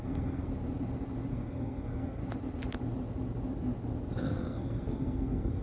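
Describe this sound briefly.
Toyota 4Runner's 4.0-litre V6 idling, heard from inside the cabin as a steady low hum.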